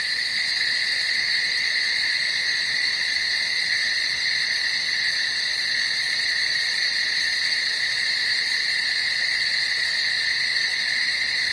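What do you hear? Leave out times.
Steady, unbroken night chorus of calling animals: a constant high drone at two pitches that never pauses.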